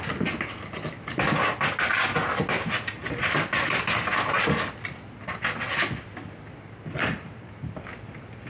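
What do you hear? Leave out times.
Kittens scrambling in and around cardboard boxes.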